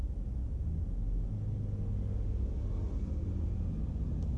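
A steady low rumble, with two faint clicks near the end.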